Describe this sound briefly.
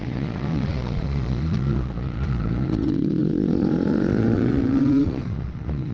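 TM Racing 300 cc two-stroke engine of a Honda CRF supermoto revving hard on a track.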